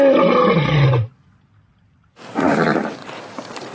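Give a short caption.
Horses neighing.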